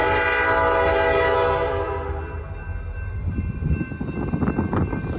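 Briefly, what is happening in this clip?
Diesel locomotive horn of a Great Lakes Central Railroad freight sounding three blasts for a grade crossing.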